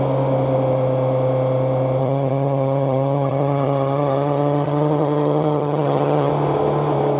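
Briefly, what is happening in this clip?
An engine running continuously, its pitch drifting slowly down and back up several times as the revs change.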